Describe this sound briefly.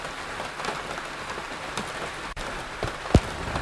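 Steady rain falling, an even hiss dotted with many small drop taps.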